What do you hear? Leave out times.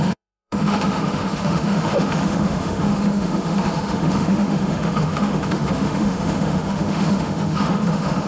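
Electric-motor-driven potato peeling machine running with a steady hum, while wash water pours out of its outlet chute and splashes on the floor.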